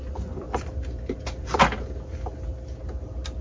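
A few faint clicks and light taps from hands handling a small metal lantern and its wiring, the loudest about one and a half seconds in, over a low steady hum.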